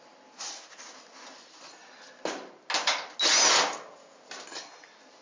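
Power drill-driver running in several short bursts, spinning off the nuts that hold the dryer's back panel, with light handling clatter between. The longest and loudest burst comes about three and a half seconds in.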